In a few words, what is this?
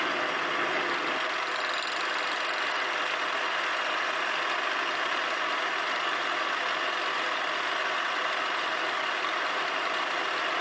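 milling machine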